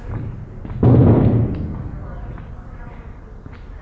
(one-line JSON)
{"title": "R. Marquês de Ávila e Bolama, Covilhã, Portugal - Binaural", "date": "2018-03-21 17:45:00", "description": "Workshop Criação de paisagens sonoras para documentário.", "latitude": "40.28", "longitude": "-7.51", "altitude": "625", "timezone": "Europe/Lisbon"}